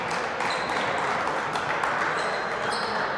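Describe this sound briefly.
Crowd chatter in a school gymnasium, with short high sneaker squeaks and a basketball bouncing on the hardwood floor.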